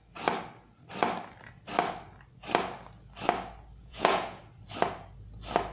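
Kitchen knife slicing through half a white onion on a cutting board: nine even cuts in a steady rhythm, one about every three-quarters of a second.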